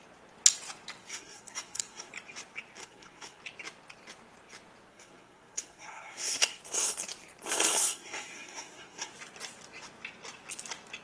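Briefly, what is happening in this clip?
Close-miked mukbang eating of spicy bibim noodles and pan-fried dumplings: steady wet chewing clicks.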